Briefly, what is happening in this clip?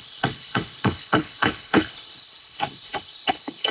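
Hammer nailing wooden boards together.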